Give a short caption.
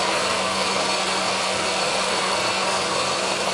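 Rail thermite welding.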